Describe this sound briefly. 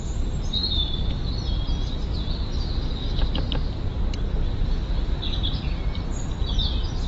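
Wild garden songbirds singing and calling in short, high phrases, one after another, over a steady low background rumble.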